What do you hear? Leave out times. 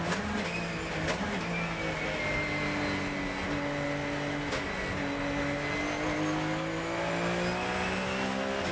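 Porsche 997 GT3 Cup's flat-six racing engine heard from inside the car at race pace, its note dipping and climbing and stepping between gears. A high thin whine rises and falls above it.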